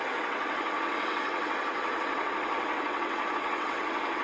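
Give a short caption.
Steady engine noise with a constant whine, heard through the glass of a vehicle cab.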